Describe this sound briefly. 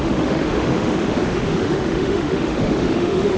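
Steady rush of wind and surf, with the drone of outboard engines on fast-running center-console boats underneath, drifting up and down in pitch as the boats pass.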